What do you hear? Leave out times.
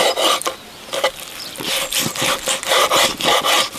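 Knife sawing back and forth through raw meat on a wooden cutting board, a quick run of rasping strokes against the board. The strokes come in spells with short pauses.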